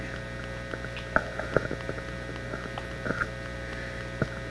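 Steady electrical mains hum through the PA system, with a few faint clicks and knocks from a handheld microphone being passed to another speaker.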